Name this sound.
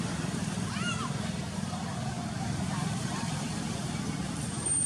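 traffic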